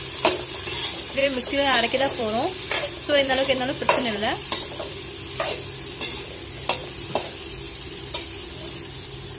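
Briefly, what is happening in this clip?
Sliced onions, shallots and unpeeled garlic sizzling in hot oil in a steel pot, stirred with a steel spoon that scrapes and clicks against the pot again and again.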